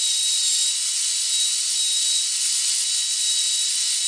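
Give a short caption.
Benchtop belt sander running steadily while a small walnut workpiece is sanded on the belt.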